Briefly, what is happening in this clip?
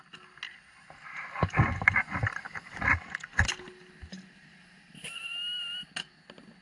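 Underwater sounds of a rebreather diver's gear heard through the camera housing.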